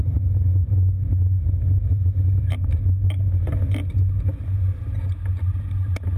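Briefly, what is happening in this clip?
Steady low rumble of city traffic and road noise, picked up by a GoPro Hero 2 mounted on a bicycle's seat post.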